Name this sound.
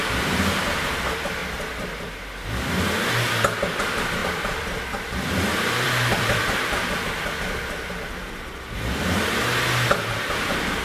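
car exhaust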